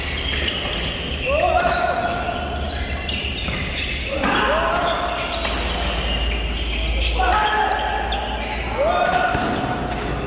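Badminton doubles rally in a large echoing hall: sharp racket strikes on the shuttlecock at irregular intervals, with shoes squeaking on the court. Voices call out several times, each call held for about half a second to a second.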